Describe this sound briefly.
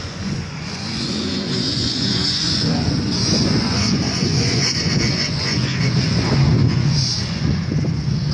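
Dirt bike engines revving up and down as the bikes ride around a motocross track, the pitch rising and falling through the throttle and gear changes.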